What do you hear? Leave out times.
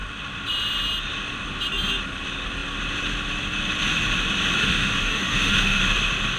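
Motorcycle riding in traffic: the engine running under a steady rush of wind over the microphone, its pitch rising a few times as the bike speeds up.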